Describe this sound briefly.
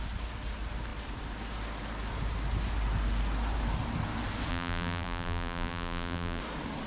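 Wind and heavy rain on a camera microphone.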